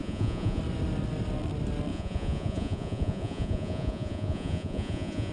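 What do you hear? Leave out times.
Vintage McCulloch 100cc two-stroke kart engine running at high revs, heard onboard.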